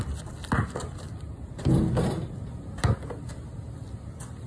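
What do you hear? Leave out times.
A basketball bouncing on concrete.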